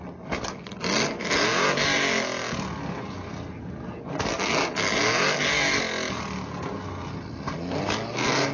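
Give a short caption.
Chevrolet Silverado pickup's engine revving hard against a two-step rev limiter.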